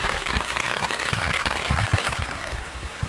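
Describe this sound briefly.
Steady crackling patter of light rain, with low rumbling gusts of wind on the microphone.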